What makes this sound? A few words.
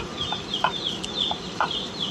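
chicken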